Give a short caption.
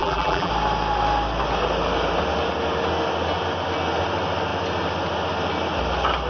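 Kubota tractor's diesel engine running steadily while it works through mud, its low note shifting a few times.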